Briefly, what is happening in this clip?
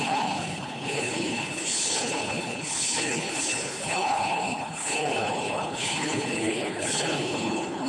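Indistinct voices over a steady rushing background noise.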